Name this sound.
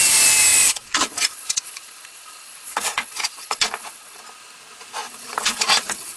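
power drill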